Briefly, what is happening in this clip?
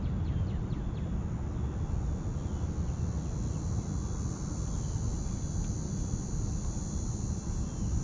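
Outdoor ambience: a steady low rumble.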